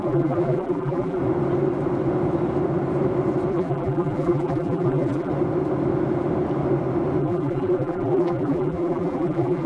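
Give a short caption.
Steady drone of a Boeing 737-800's cabin in flight, engine and airflow noise with a low hum, heard while the jet descends.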